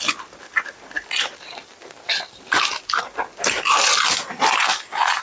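Close-up chewing of a mouthful of crisp roasted laver (gim) with rice: irregular crunchy crackles, sparse at first and coming thick and fast in the second half.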